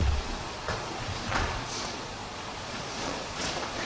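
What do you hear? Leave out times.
Two grapplers working on a padded mat.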